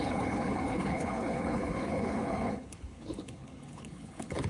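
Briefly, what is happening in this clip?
Gas wok burner of a street stir-fry stall running at full roar in two stretches. Each stretch cuts off suddenly, and between them a quieter steady rush runs on. Scattered clanks and scrapes of a metal spatula against the wok come through.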